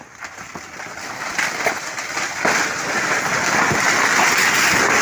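A banana plant's trunk being pulled over by hand: its fibrous stem tears and cracks, with a rustle of its leaves. The sound grows louder, with sharp cracks about two and a half and three and a half seconds in, and cuts off just before the end.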